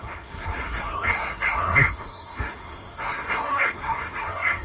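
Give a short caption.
A group of long-tailed ducks calling.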